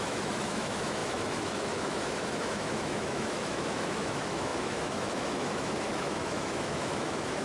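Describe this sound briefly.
Rushing water of a shallow, boulder-strewn river running over rapids: a steady rush that grows louder as the river comes near.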